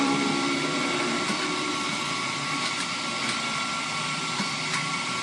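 Electric hydraulic power pack (motor, pump and tank) running steadily, with a sharp click right at the start and a few faint clicks later.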